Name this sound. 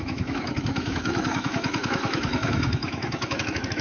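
go-kart engine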